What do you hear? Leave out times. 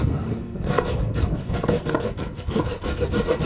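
Handsaw cutting across a softwood board: steady, rhythmic back-and-forth strokes rasping through the wood.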